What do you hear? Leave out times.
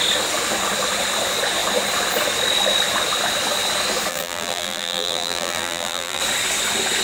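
Mountain stream running steadily at night, with a continuous high-pitched chorus of calling night animals over it.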